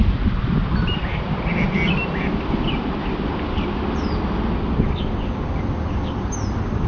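Scattered birds chirping with short calls and a few falling whistles, over a steady low rumble of wind on the microphone.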